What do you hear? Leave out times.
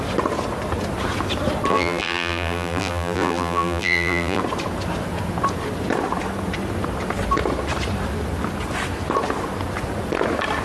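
Scattered short knocks and footsteps on a hard tennis court.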